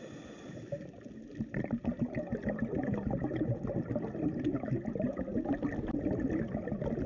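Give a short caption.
Underwater recording through a GoPro housing: a scuba diver's exhaled bubbles rumbling and crackling in muffled bursts.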